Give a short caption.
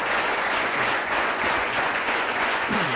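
A large audience applauding loudly and at length.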